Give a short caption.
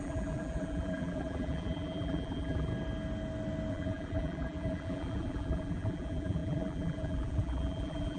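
Helicopter in flight.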